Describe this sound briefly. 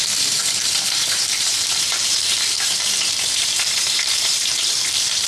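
Mustard seeds, urad dal, whole chillies and curry leaves frying in hot coconut oil in a clay pot: a steady sizzle with fine crackling from the spluttering seeds.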